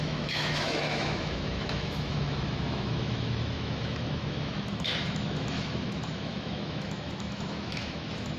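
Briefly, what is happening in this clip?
Handling noise over a steady low hum.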